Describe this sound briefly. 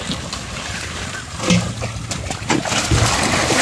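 Water hyacinth leaves rustling and shallow muddy water sloshing as hands search through the plants for fish.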